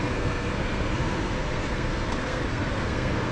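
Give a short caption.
Cabin noise of a Boeing 787-10 landing, with its Rolls-Royce Trent 1000 engines heard from a seat over the wing: a steady rumble of engine and airflow.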